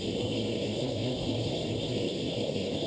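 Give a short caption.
Steady jet engine and rushing-air noise inside the cockpit of an F/A-18 fighter on approach to an aircraft carrier, holding an even level with no sudden events.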